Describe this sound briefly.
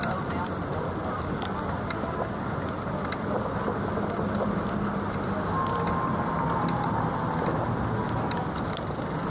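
City street traffic noise heard while moving along the road.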